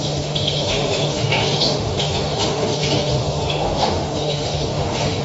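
Hot cooking oil sizzling and crackling in a frying pan where tempeh is being fried: an uneven hiss with many small pops.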